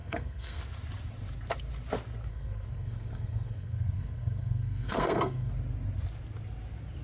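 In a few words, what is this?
tool strikes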